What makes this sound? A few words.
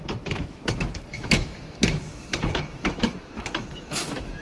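footsteps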